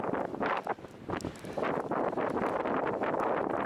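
Wind buffeting the microphone, mixed with rustling, coming in irregular gusts with a brief dip about a second in.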